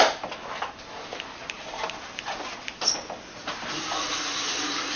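Camera handling noise: a sharp knock just after the start, then light rubbing and small clicks as the camera is moved about. Near the end a steady hiss sets in and grows.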